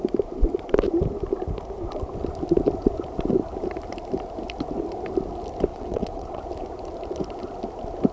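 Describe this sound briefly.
Muffled underwater sound picked up by a camera below the surface: a steady dull rush of water with many small clicks and knocks scattered through it.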